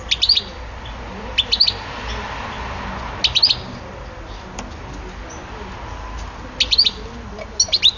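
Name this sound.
goldfinch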